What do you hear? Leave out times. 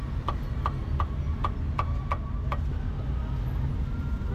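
Heavy cleaver chopping roast duck and pork on a thick wooden chopping block.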